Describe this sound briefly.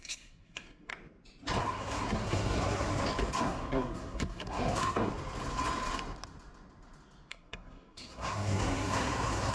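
Electric garage door opener motor running the door, with a steady hum.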